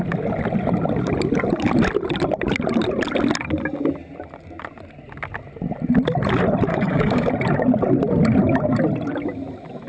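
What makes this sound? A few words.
scuba bubbles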